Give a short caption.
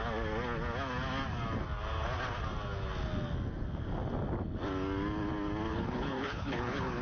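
KTM 125 SX two-stroke motocross engine revving hard through the gears, its pitch climbing and dropping again and again as the rider works the throttle.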